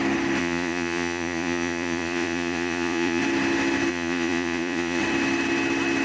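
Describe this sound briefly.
A 75 hp crawler tractor engine running steadily while driving a rear-mounted rotary tiller through the soil, with a constant mechanical whine over the engine noise.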